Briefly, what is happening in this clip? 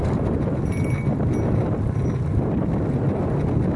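Steady rushing noise of a road bike riding at speed: wind on the microphone and tyres rolling on asphalt.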